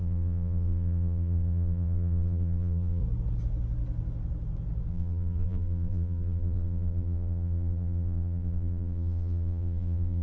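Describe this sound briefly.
Steady low rumble of a vehicle driving slowly, heard from inside its cabin: engine and road noise.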